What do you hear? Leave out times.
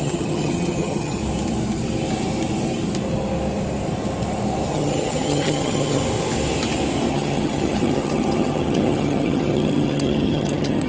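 Steady cabin noise of a small airliner: a loud, even rumble of engines and airflow with a steady hum.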